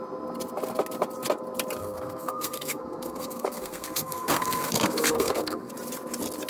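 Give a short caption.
Handling noises.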